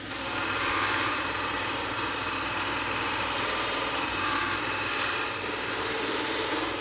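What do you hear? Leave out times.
Belt sander on a Bucktool bench grinder combo running, with a steel knife blank from a bed frame ground against the belt and throwing sparks: a steady grinding rasp that dips briefly several times.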